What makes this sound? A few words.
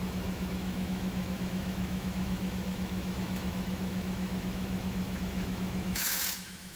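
machine hum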